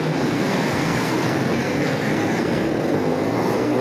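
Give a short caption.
A pack of small dirt-track racing motorcycles running flat out together, their engines revving up and down in many overlapping pitches as they lap a tight oval inside a large arched hall.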